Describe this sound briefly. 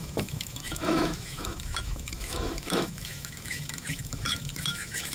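Metal spoon stirring a thick Dijon mustard, oil and garlic paste in a ceramic bowl, with scattered clinks of the spoon against the bowl.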